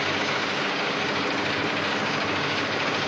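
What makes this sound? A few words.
computer machine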